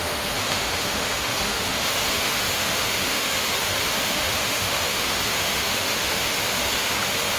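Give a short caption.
Small waterfall pouring over stone ledges into a pool: steady rushing, splashing water.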